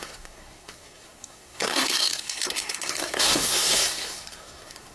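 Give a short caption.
An axe chopping into a log.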